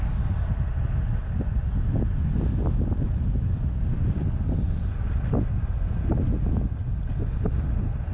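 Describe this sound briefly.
Wind rushing over the microphone of a camera on a moving bicycle: a loud, steady low rumble with uneven gusts.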